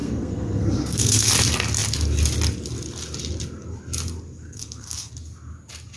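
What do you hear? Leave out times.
Small pebbles being tipped out and shuffled by hand on a hard tabletop.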